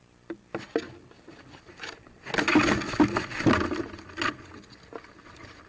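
Wood duck hen moving about inside a wooden nest box right against the microphone: a few sharp knocks and scratches, then about a second and a half of loud scuffling and feather rustling as her body brushes the camera, tapering off into scattered scratches.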